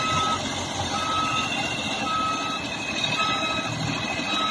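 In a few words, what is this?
backup alarm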